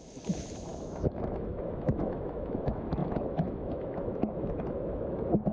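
Heavy rain falling on dense forest foliage: a steady rushing hiss studded with many sharp drop hits, with a brief high hiss in the first second.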